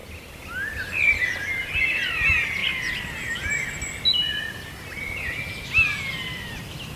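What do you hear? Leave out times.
Songbirds singing: whistled phrases and chirps, many sliding up or down in pitch and overlapping, over a low steady rumble.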